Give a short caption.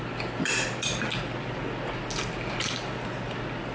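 Metal spoon and fork clinking and scraping as food is scooped up, in three short clusters.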